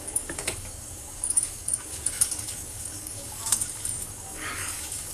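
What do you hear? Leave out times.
Irregular light clicks and clinks of bangles and a ring knocking against a steel bowl as a hand mashes and mixes boiled potatoes.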